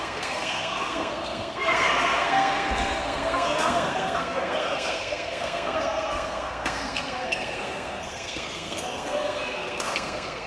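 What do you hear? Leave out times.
Badminton rally sounds in a large echoing hall.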